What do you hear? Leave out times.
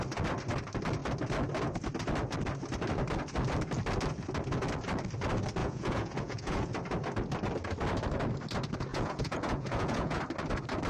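Hailstones hammering on a car's roof and windscreen, heard from inside the cabin: a loud, dense, unbroken clatter of hard impacts. The hail is heavy enough to batter and damage the car.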